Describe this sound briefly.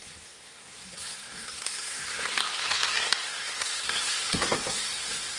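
A metal spatula scraping and tapping a frying pan over a plate.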